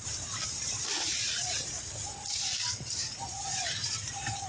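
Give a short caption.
Rice stalks and leaves rustling and scraping against the camera as it is pushed through the field.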